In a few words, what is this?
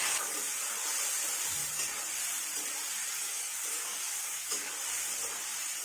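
frying food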